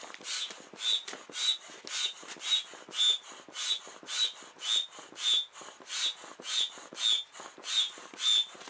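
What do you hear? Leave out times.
Foot pump inflating an inflatable boat's tubes.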